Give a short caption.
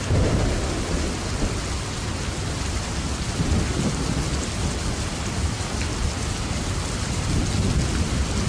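Steady rain falling.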